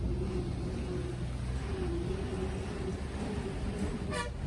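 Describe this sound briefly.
Passenger bus driving along a hill road, heard from inside the cabin by an open window.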